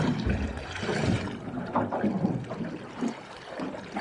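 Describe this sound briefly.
Sea water lapping and slapping against the hull of a small drifting boat, in irregular surges.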